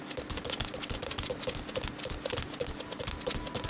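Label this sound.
clicks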